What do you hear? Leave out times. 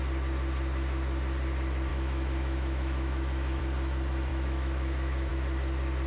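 John Deere 1025R compact tractor's three-cylinder diesel engine running at a steady speed.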